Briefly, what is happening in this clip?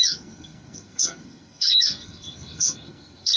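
Male olive-backed sunbird singing: repeated bursts of rapid, high, ringing notes.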